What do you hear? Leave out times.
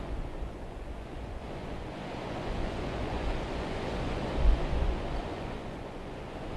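Strong wind blowing across the microphone: a loud, steady rush of wind noise.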